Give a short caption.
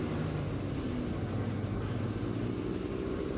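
Peterbilt 379 semi's Caterpillar diesel engine pulling a loaded lowboy trailer away under load, its pitch rising and dropping several times as it goes through the gears.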